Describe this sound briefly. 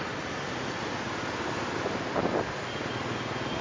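Steady street traffic noise of a busy city road, with a rush of wind on the microphone.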